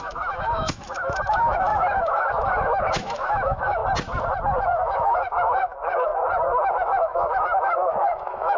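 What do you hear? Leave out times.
Geese honking.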